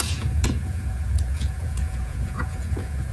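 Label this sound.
paper pages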